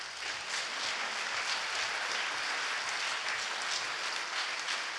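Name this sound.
applause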